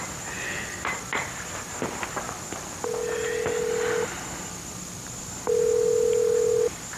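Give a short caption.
Cordless telephone being dialed: a quick run of about eight keypad button presses.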